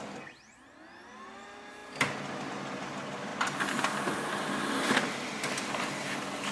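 Xerox B230 laser printer printing a test page: a motor whine rising in pitch for about a second and a half, a sharp click, then the steady whir and clatter of the paper being pulled through, with several clicks along the way.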